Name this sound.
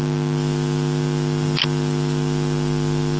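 mains hum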